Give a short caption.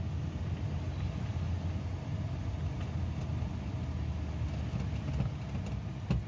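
Suzuki SJ-series 4x4's engine and road noise heard from inside the cabin while driving.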